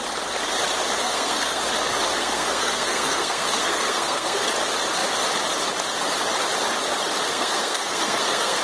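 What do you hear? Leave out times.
Fast, shallow mountain creek rushing over rocks: a steady, unbroken rush of water.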